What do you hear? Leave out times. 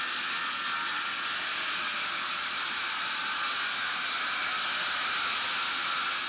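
Sawmill machinery runs with a steady low hum.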